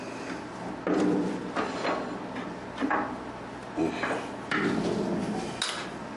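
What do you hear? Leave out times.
Irregular metal knocks, clinks and scraping as lathe tooling is handled by hand and a long steel rod is worked into the bore of a part held in a stopped metal lathe's four-jaw chuck.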